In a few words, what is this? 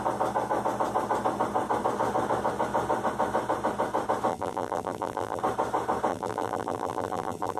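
motor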